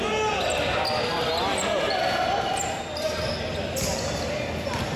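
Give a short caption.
Basketball game sound in a gymnasium: a ball bouncing on the hardwood court again and again, amid indistinct shouts and chatter of players and spectators.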